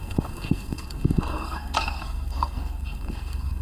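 Iron crowbars knocking and prying against a large fire-cracked boulder: a few irregular, sharp knocks of metal on stone. Heating with a fire has made the stone crack, so it breaks apart easily under the bars.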